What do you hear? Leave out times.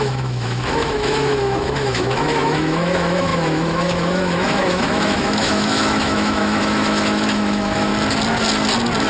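Toyota Corolla rallycross car's engine heard from inside the cabin, racing on a dirt track.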